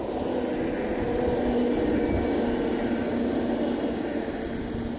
Soundscapes > Urban
Passing Tram 25
A sound of a tram passing by. The sound was recorded from Tampere, next to the tracks on the street. The sound was sampled using a phone, Redmi Note 10 Pro. It has been recorded for a course project about sound classification.